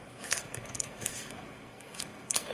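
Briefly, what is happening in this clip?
Scattered computer keyboard key presses, a dozen or so short sharp clicks at an irregular pace, some in quick runs of two or three.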